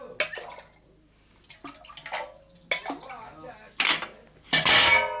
Kotayk, Arménie - Sharing yogurt in the yurt
While walking near the volcanoes, some farmers went to see us and said : come into the tent during a few minutes. They are extremely poor, but welcomed us, and gave a very strong yogurt called tan, and the coffee called sourj. This recording is the time we spent in the tent. It's the simple sound of their life in mountains.